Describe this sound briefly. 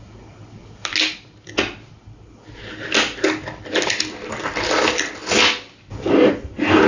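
Magnetic balls clicking and snapping together in sharp, irregular clacks, mixed with short bursts of scraping and rustling as paper and panels of balls are moved about.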